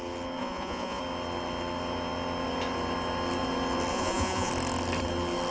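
Electric bench chainsaw chain sharpener's motor running steadily, its grinding wheel spinning free between teeth, with a light click about two and a half seconds in.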